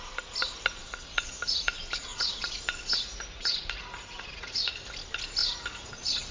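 Birds chirping, short high calls about twice a second, over a steady fast ticking of about four clicks a second.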